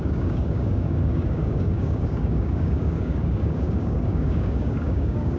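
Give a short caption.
Long metro escalator running, heard while riding it: a steady low rumble of the moving steps and machinery in the escalator tunnel.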